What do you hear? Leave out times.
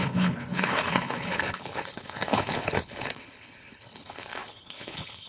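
Woven plastic sack full of chopped styrofoam being handled and opened, rustling and crinkling irregularly.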